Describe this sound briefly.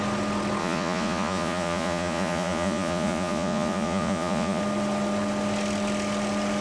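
Hughes 500-type turbine helicopter heard from inside the cabin, loud and steady.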